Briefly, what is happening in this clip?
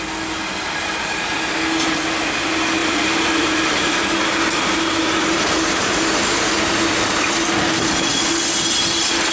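VL11-series 3 kV DC electric freight locomotives at the head of a coal train, approaching and passing close by.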